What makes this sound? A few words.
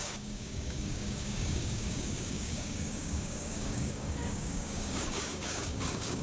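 water spray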